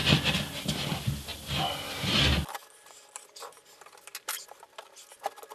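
Hardie cement board panel scraping and rubbing as it is pushed and shifted into place against the wall framing. It stops abruptly about halfway through, leaving only a few faint scattered clicks.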